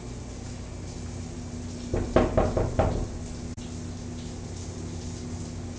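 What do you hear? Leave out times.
Knuckles rapping on a closed hotel bathroom door.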